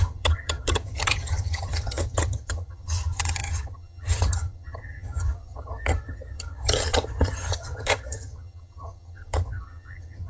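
Irregular small clicks, taps and short scrapes of gloved hands and a metal pry tool working at the edge of a laptop screen panel.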